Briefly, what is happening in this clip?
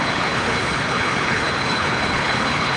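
The Ste. Claire's steamboat whistle blown on compressed air: one long, steady, breathy rush of air with a faint thin high tone over it.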